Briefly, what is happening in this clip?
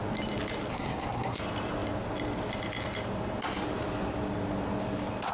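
Dessert-topping handling sounds as crushed nuts and chocolate sauce go onto a croffle.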